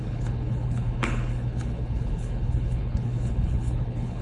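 A few soft taps as an embossing ink pad is dabbed onto a clear photopolymer stamp, over a steady low hum.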